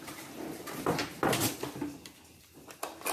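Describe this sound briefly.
A wooden goat-pen door being shut and its metal barrel bolt slid: a few sharp knocks and clacks.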